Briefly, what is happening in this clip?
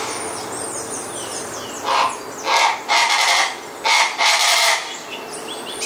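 Colombian chachalaca (Ortalis columbiana) calling.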